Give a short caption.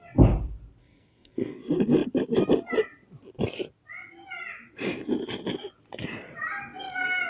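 Indistinct voices in short broken bursts.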